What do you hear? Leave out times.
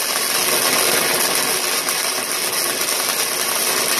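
Electric welding arc from a Miller Multimatic 200 welder, crackling and hissing steadily as a bead is laid on steel angle iron.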